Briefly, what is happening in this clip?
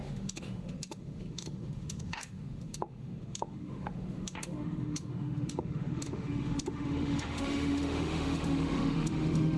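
Hex key clicking and scraping against a bolt head on a motorcycle's aluminium valve cover as the bolt is turned and tightened. Many short, irregular clicks, over a steady low engine rumble.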